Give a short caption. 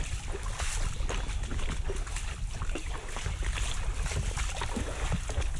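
Water sloshing and splashing in irregular bursts, over a steady low wind rumble on the microphone.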